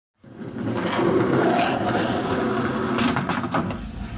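Skateboard rolling, then several sharp clacks from about three seconds in as the board hits and rides the edge of a wooden table.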